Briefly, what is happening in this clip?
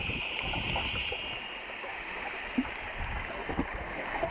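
Muffled water noise with the camera under the sea surface: sloshing and gurgling with low thumps.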